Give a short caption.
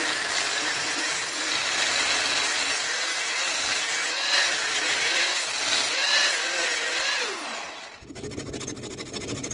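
Thick steel exhaust pipe being cut.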